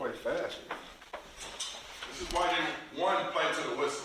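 Indistinct voices in a small room, with a few light knocks or clicks about a second in.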